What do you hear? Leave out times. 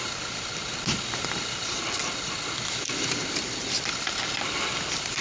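Small plastic LEGO minifigure parts clicking and snapping together as they are fitted and handled. There are a few sharp clicks.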